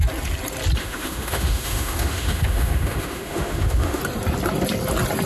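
Tomato juice trickling and dripping through a wire-mesh screen into a wide metal basin, with wet squishing of hands pressing the tomato pulp near the start.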